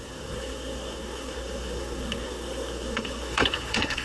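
A faint steady hum, then from about three seconds in a run of sharp knocks on wood, a few a second, from hand-tool work on a wooden sled.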